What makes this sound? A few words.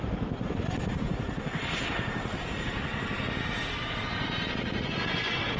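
helicopter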